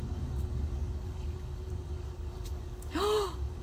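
Steady low road rumble inside a moving car. Near the end a woman gives a short 'ooh' that rises and falls in pitch.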